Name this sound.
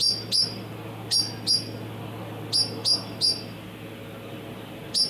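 bird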